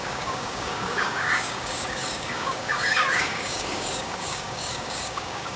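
Birds calling in the bush: two runs of quickly repeated high notes, about three a second, with lower slurred calls between them.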